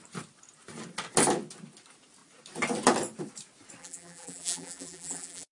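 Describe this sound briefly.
A dog whimpering and whining in short, irregular bursts.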